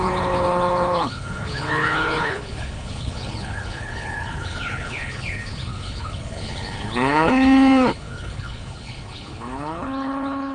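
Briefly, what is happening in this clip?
Cattle mooing: about four long, drawn-out moos over a steady background hiss.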